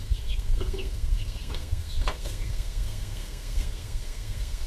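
Chickens clucking and chirping in short, scattered calls over a steady low rumble.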